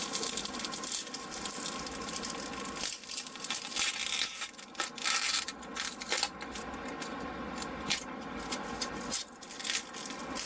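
Thin XPS polystyrene foam strips being pulled apart at a joint glued with UHU Por, giving irregular faint crackles and tearing sounds as the still-tacky glue and the foam surface let go.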